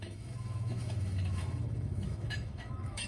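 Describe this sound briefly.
Bronze ornaments being handled and knocking against each other as a pair is lifted off the floor.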